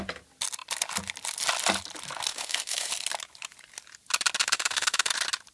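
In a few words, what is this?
plastic wrapper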